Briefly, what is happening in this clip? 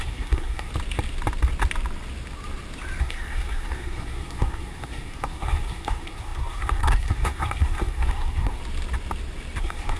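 Mountain bike ridden over a rough dirt path: a steady clatter of small knocks and rattles from the bike over a low wind rumble.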